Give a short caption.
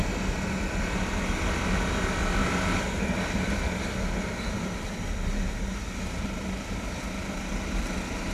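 Motorcycle engine running steadily while riding, with wind rumble on the bike-mounted microphone.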